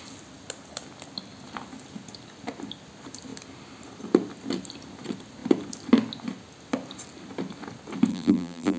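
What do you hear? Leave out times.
Dry, soft orange-yellow 'Apricot' clay being bitten and chewed close to the microphone.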